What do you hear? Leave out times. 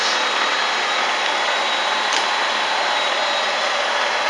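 Late-1970s Kent 2 hp Bridgeport-clone milling machine running, its spindle motor fed by a variable frequency drive: a steady whir with a constant high whine. A few light clicks come as the quill power feed is worked.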